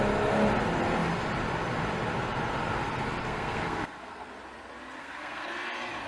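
BMW M135i's 3.0-litre single-turbo straight-six on its stock exhaust, heard from inside the cabin while driving through a road tunnel: loud, steady running under load, its note rising slightly at first. About four seconds in it cuts to the same car heard from the roadside, quieter, its engine note climbing as it accelerates toward the microphone.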